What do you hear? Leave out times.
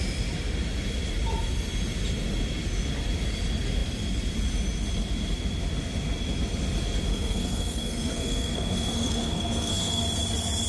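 Freight train cars (tank cars, boxcars and hopper cars) rolling past: a steady low rumble of steel wheels on rail.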